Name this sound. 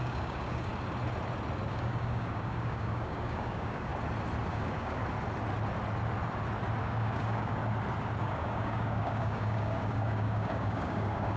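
diesel truck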